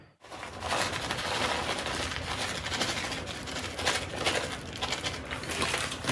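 Plastic bag of grated cheddar crinkling and rustling as the cheese is shaken out onto the pastry, a dense run of crackles that starts suddenly about half a second in.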